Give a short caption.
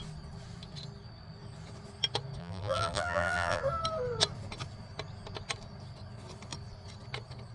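A steel spanner clinking and clicking against the rusty nuts and fittings of a diesel high-pressure fuel pump as it is worked loose, in many sharp, uneven knocks.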